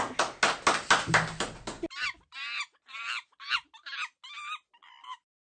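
A run of about seven short, chicken-like calls over three seconds, each rising and falling in pitch. They start about two seconds in, and the last call comes a little before the end.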